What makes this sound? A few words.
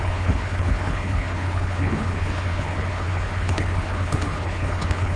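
computer mouse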